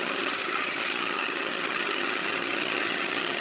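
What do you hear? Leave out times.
Go-kart engine running steadily under racing load, heard close up from on board, with the sound of other karts around it.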